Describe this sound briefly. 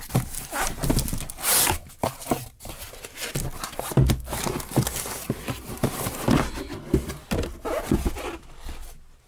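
A cardboard card case being torn open by hand: repeated irregular ripping of tape and cardboard with crinkling, and a few dull knocks as the boxes inside are handled and set down.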